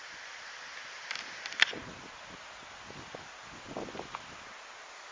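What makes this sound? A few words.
wind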